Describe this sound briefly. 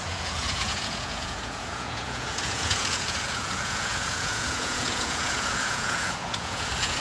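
New Bright Slide Winder remote-control car's electric motors whirring as its wheels spin and churn through snow, struggling for grip. The sound is steady.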